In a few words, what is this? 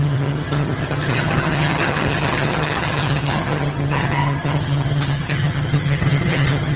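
motorcycle engine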